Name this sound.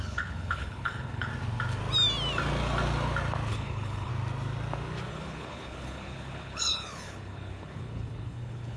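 kitten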